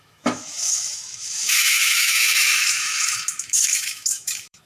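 Dry-roasted urad dal poured out of a stainless steel kadai onto a plate: a knock about half a second in, then a loud rattling pour of the lentils for about two seconds, ending in a few sharp taps.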